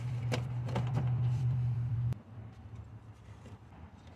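A few sharp plastic clicks and knocks from engine-bay parts being handled, over a steady low hum. The hum is louder for the first two seconds or so and then cuts off suddenly, and a short metallic clink comes near the end.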